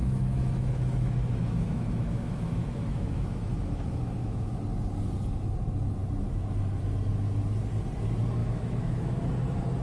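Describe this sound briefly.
Engine and road noise of a vehicle heard from inside its cab while driving slowly on a wet town road: a steady low hum.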